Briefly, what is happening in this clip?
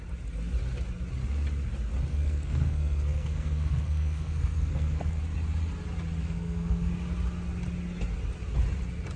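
Land Rover Discovery 2's engine pulling the 4x4 slowly up a rocky track, heard from inside the cabin.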